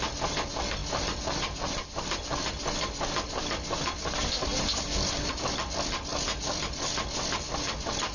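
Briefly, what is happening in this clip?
Power hammer striking a red-hot iron bar in rapid, steady, unbroken blows as the hot rod is forged down.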